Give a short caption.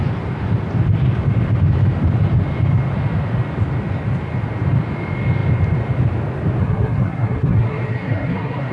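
Jet engines of an Airbus A320-200 running as it taxis, a low, uneven rumble.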